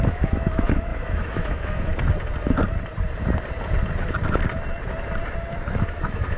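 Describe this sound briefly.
Boat engine running with a steady drone, with wind buffeting the microphone throughout.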